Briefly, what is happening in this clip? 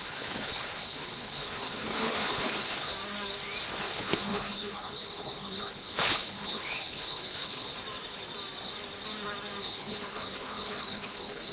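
Insects in tropical forest buzzing and trilling.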